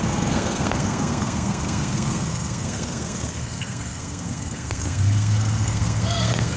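Soft rustling and scraping as carrots are pulled by hand from loose potting soil, their leafy tops brushing. A low steady hum joins about four and a half seconds in.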